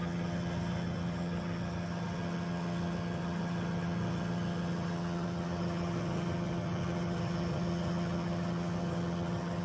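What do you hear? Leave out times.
Light aircraft's engine and propeller droning steadily in flight, heard from inside the cockpit.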